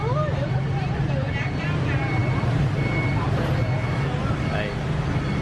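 Street traffic with a steady low engine rumble, and people talking in the background.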